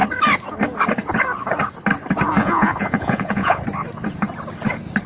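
A flock of chickens clucking and calling while they feed around a steel bowl, with scattered short pecking taps.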